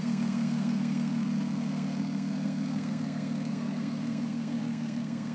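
An engine idling steadily: a constant low hum that holds one pitch throughout, with no revs.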